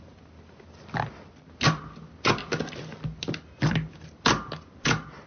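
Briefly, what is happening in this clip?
Hands kneading thick, fluffy slime, giving a dense crackling, tearing sound.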